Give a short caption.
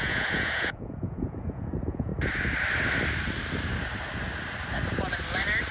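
Diesel-hauled intermodal freight train approaching on the main line, its locomotives giving a steady low rumble that grows as it nears.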